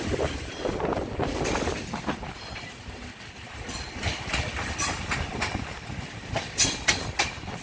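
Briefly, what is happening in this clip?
A moving express passenger train heard from on board: the coaches rumble steadily while the wheels clack irregularly over rail joints and points.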